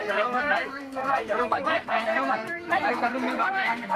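Loud, overlapping chatter of several young men's voices talking over one another.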